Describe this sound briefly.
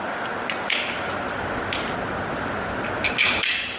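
Powered rivet gun setting blind rivets through a steel bracket: about half a dozen short pulls, each ending in a sharp snap, with lighter clicks and clinks of metal parts being handled in between.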